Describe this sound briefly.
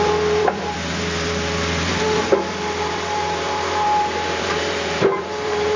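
Diesel power unit of a Sierra PN2700 mobile baler running steadily with its hydraulic system under way.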